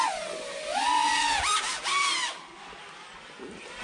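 A five-inch FPV freestyle quadcopter flying, its T-Motor Velox 2306.5 2550kv motors and tri-blade props whining and swinging up and down in pitch with throttle changes. There are several rising and falling whines, then the sound drops away after about two and a half seconds.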